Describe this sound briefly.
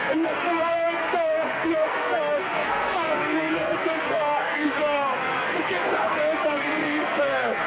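A male football radio commentator shouting Spanish play-by-play over a goal, without a pause. His voice is pitched very high and strained, rising and swooping with emotion.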